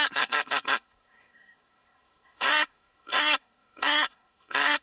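A duck quacking loudly: a quick run of about six short quacks in the first second, then four single quacks spaced about two-thirds of a second apart.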